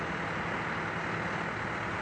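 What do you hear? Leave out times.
Heavy diesel engines running steadily.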